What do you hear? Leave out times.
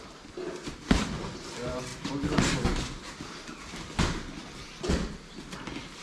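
Punches from padded boxing gloves landing during sparring: irregular sharp smacks, often several in quick succession, on gloves and body.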